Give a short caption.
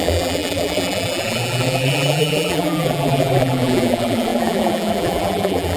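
Parilla Leopard 125cc two-stroke kart engine on a TAG kart, heard onboard.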